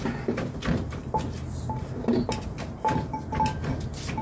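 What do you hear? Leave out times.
Wooden pestle pounding green papaya salad in a clay mortar.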